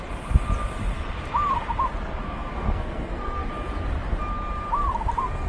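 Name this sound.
bird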